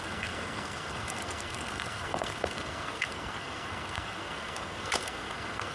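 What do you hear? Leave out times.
Steady hiss of a quiet woodland.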